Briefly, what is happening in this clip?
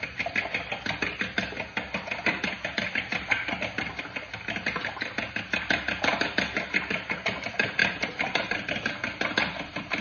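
A few loud knocks against a bowl.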